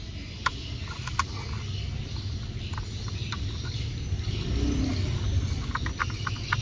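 Scattered small plastic clicks and taps, more of them near the end, as a small screwdriver works the battery cover of a battery-powered plastic toy train being closed over fresh batteries. A steady low rumble runs underneath.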